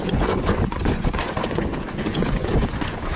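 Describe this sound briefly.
Mountain bike ridden fast down a rocky dirt trail: steady wind rush on the microphone, with tyre noise on dirt and frequent clanks and rattles of the bike over bumps.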